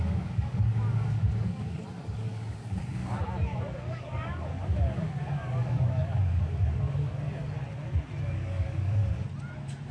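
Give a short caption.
Motorbike engines running and passing close by, mixed with people's voices chattering indistinctly. The background changes abruptly a few times.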